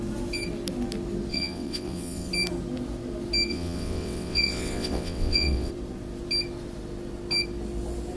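Laser therapy unit beeping a short, high beep about once a second, the audible signal that the laser is emitting, over a steady low hum.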